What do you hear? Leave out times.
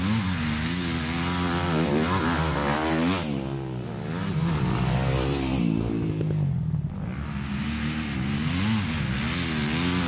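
Dirt bike engine revving hard and easing off again and again as it climbs a dirt hill, its pitch rising and falling with the throttle.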